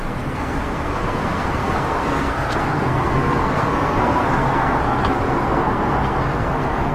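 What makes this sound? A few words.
traffic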